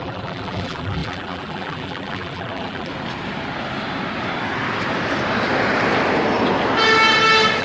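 Street traffic noise growing steadily louder, with a vehicle horn sounding once, for under a second, near the end.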